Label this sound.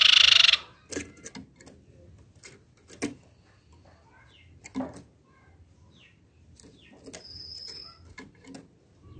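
babbler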